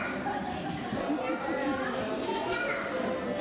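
A crowd of young children chattering and calling out over one another, without a break.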